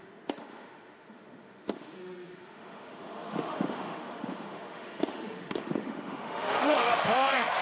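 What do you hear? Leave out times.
Tennis rally on a grass court.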